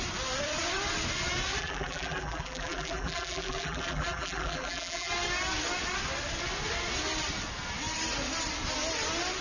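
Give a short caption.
Electric 1/10 RC touring cars running on a track, led by an XRAY T4-2020: their motors whine, the pitch sweeping up and down again and again as the cars accelerate and brake. Several whines at different pitches overlap.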